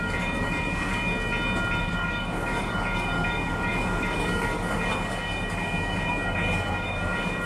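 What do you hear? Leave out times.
Freight train's covered hopper cars rolling past close by: steady wheel-on-rail rumble and clatter, with steady high-pitched squealing tones running through it.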